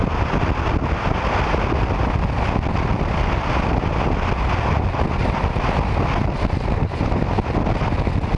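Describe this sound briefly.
Steady wind rush on the microphone of a motorcycle cruising at highway speed, with the bike's engine and road noise underneath.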